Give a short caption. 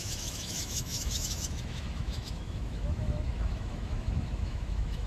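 Barn swallows calling.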